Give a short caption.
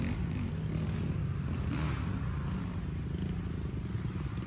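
Dirt bike engine running and revving up and down as it is ridden on a wheelie along a gravel road.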